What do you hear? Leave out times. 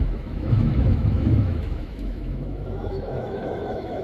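Boat's outboard motor running.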